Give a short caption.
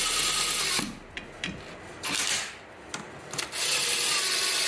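Cordless power driver running flywheel bolts into the engine in three bursts.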